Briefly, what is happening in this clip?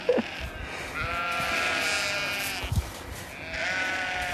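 Sheep bleating.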